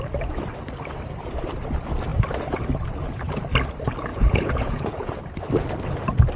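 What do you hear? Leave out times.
Seawater splashing and sloshing from a swimmer's kicks and arm strokes, heard from right at the water surface.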